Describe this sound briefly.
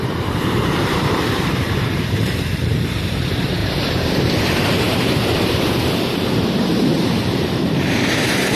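Sea surf breaking and washing up a sandy beach, with wind buffeting the microphone.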